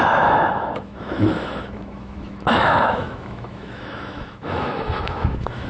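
A person's hard out-breaths close to the microphone: two loud puffs of breath, one at the start and one about two and a half seconds in, with quieter breathing between.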